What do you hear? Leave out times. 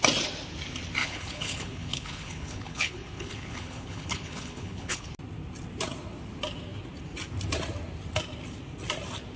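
Badminton rackets hitting a shuttlecock back and forth in rallies.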